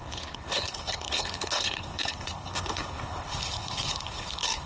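A chainsaw chain being pulled off the bar by hand: loose metal links clinking and rattling in scattered short bursts, with one sharp click near the start.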